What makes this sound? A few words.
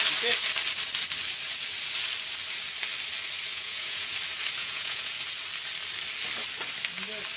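frying food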